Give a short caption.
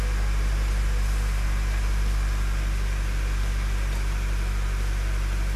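Honda Civic's four-cylinder engine idling steadily, heard from inside the cabin, cutting in and out abruptly.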